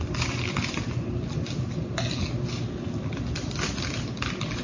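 Plastic bag crinkling in short, irregular rustles as it is handled and opened.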